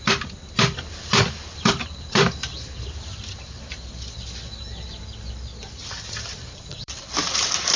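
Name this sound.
impacts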